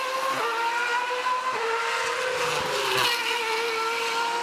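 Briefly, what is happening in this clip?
2013 Formula 1 car's 2.4-litre V8 engine running at very high revs on the circuit, its pitch stepping sharply several times as the driver changes gear.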